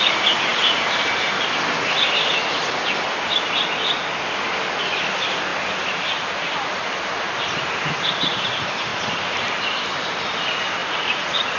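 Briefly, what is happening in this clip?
Many small birds chirping in quick, overlapping calls over a steady outdoor background hiss.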